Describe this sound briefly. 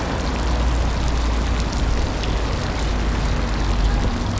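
Steady outdoor background noise.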